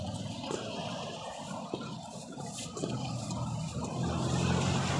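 Road traffic on a city street: a steady low engine hum and tyre noise from passing cars, growing a little louder near the end as a vehicle comes closer.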